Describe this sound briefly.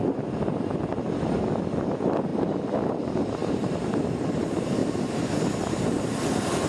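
N700 series Shinkansen train pulling out of the platform and gathering speed past the listener.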